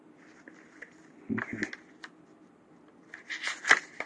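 Paper pages being turned and handled: two short bouts of rustling with small clicks, one about one and a half seconds in and another near the end.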